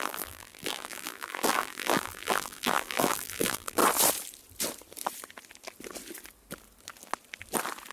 Footsteps - Exterior - various steps, stumble, stops, dirty, stony path
I had a walk outside during the day, I tried to denoise the mainstreet that is a couple of hundred meters away as goog as possible.
Recorded with Behringer B-2 Pro.